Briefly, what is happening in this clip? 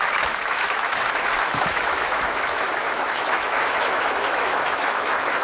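Live audience applauding: dense, steady clapping from many hands.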